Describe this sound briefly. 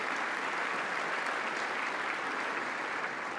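A large audience applauding steadily.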